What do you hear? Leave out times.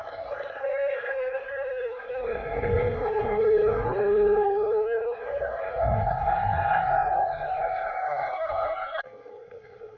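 Civil defence siren wailing as a tsunami warning: each wail climbs quickly.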